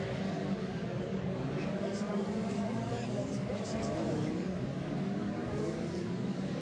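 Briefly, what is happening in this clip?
Several Brisca F2 stock car engines running loudly as the cars race around the oval, their pitch rising and falling as drivers accelerate and lift off.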